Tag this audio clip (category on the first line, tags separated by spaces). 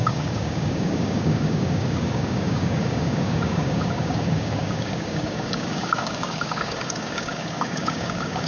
Soundscapes > Nature
sound wetland ambient ambiance chile